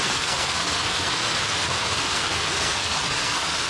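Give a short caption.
Waterfall: many streams of water pouring off a stone wall and a cascade into a pool, rushing steadily.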